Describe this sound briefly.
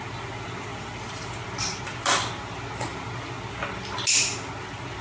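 Homemade magnet-motor rig driven by a small 12 V electric motor, running with a steady low hum.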